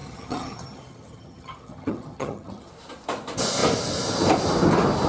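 Kotoden electric train standing at a platform: a few knocks and clicks, then about three seconds in, a loud hiss of compressed air with rattling as the pneumatic doors open.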